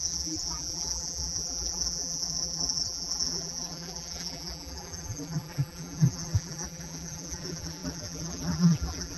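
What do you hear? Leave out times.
Steady high-pitched insect chirring, like crickets, over a low rumble of wind on the microphone.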